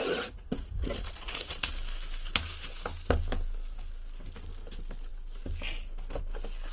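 Plastic shrink wrap being torn and crinkled off a cardboard trading-card hobby box, with irregular rustles and scattered sharp clicks. The loudest is a single snap about halfway through. A low steady hum runs underneath.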